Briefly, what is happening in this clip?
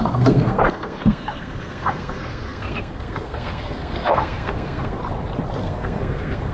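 Steady wind and light chop lapping against a small skiff's hull, with a few short knocks scattered through.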